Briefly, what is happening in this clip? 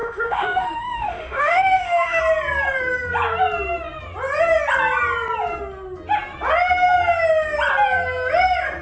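A man and two dogs, a yellow Labrador and a brown poodle, howling together.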